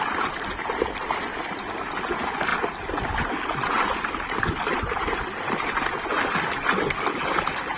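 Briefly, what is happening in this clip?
Pond water splashing and trickling around a seine net as it is hauled in, with irregular small splashes from fish caught in the net, over a steady high-pitched hiss.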